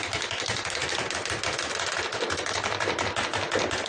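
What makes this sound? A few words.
spice packet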